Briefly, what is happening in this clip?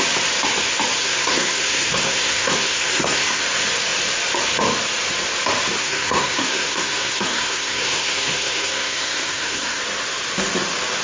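Diced onions sizzling as they are browned in a stainless steel pot, stirred with a wooden spoon that knocks against the pot now and then.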